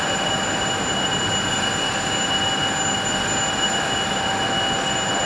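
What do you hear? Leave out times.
A steady rushing drone with several high, steady whining tones running through it.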